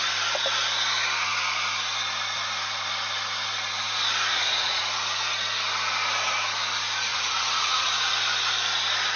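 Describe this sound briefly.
Handheld hair dryer blowing steadily while drying hair, with a low motor hum under the rushing air.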